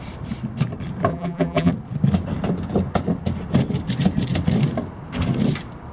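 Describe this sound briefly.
Flashing tape and house wrap being worked by hand.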